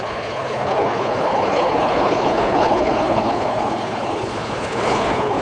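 Electric commuter train running past on the rails, a steady rushing noise that swells about a second in and holds.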